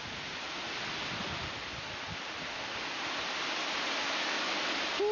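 Steady rushing of a clear river running over rocky riffles and small rapids, with some wind on the microphone. Near the end a man lets out a long, steady 'woo'.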